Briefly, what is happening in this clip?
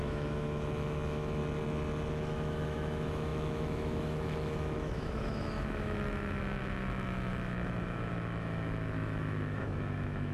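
Motorcycle engine running under way with a steady note.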